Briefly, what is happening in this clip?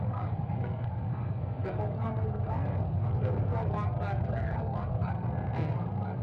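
Lo-fi noise piece: a loud, steady low droning rumble with crackling clicks, a man's voice running buried and indistinct beneath it.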